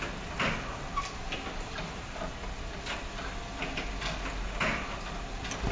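Kinetic art machine's mechanism clicking and ticking sparsely and irregularly, with a sharper click about half a second in and another near five seconds.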